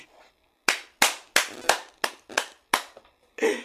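A person clapping hands seven times in a steady run, about three claps a second, with a short breathy laugh just before and after.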